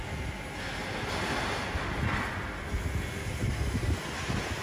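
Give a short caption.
Steel-fabrication shop noise.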